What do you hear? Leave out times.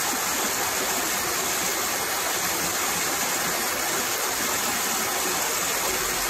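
A small mountain stream running over rocks and little cascades.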